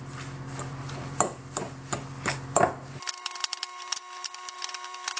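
A metal fork stirring a thick mix of rolled oats and peanut butter in a glass mixing bowl, with irregular clicks and scrapes as the fork knocks and drags against the glass.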